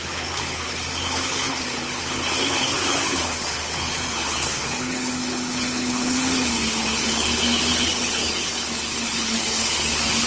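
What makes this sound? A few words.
truck engine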